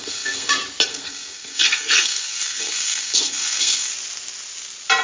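Diced onion and carrot sizzling in a wok with little oil, while a metal spatula scrapes and clacks against the pan in several separate strokes, the sharpest one near the end.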